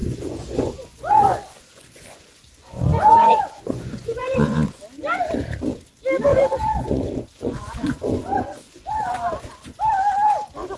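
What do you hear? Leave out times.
A herd of yaks grunting in low, repeated bursts, mixed with people's short herding calls to the animals.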